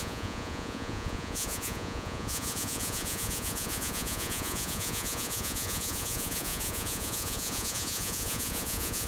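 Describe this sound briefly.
Abrasive paper rubbed rapidly back and forth over the tops of an electric guitar's frets, rounding the fret crowns back over after fret leveling.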